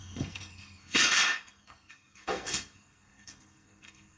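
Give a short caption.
Aluminium cabinet frame and floor panel being handled and fitted by hand: irregular knocks and clanks of aluminium against aluminium with sliding and scraping in between.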